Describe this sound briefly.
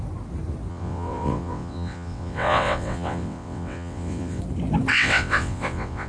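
Domestic chickens clucking.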